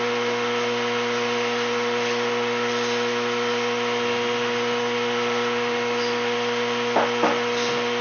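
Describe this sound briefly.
Steady electric hum, with a few soft knocks and faint rubbing as hands and a sponge work the wall of a large clay jar.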